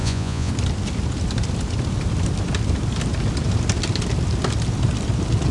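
Wood fire crackling in a fireplace: irregular sharp snaps and pops over a steady low rumble.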